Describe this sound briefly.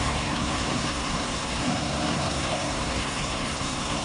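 Homemade band sawmill running steadily while its blade rips a long slab of old teak.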